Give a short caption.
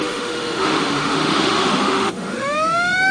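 Fire engine sirens: a siren winds up in pitch, holds.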